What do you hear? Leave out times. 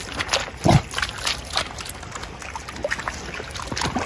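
Water splashing and dripping in rocky shallows as a pike is lifted out and dogs wade about.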